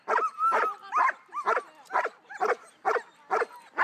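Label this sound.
dog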